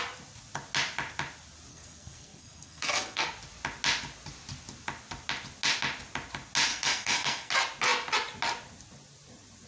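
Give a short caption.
Knife chopping on a plastic cutting board in quick runs of strokes.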